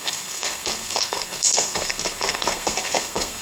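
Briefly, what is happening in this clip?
Steel palette knife scraping and tapping on an oil-paint palette as thick paint is picked up and worked, a scattered run of light clicks and short scrapes.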